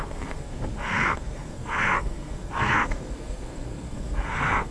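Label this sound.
pen writing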